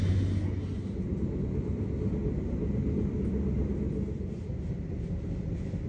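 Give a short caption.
Steady low rumble of a moving bus or train heard from inside.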